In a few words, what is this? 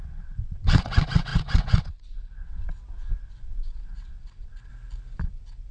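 airsoft gun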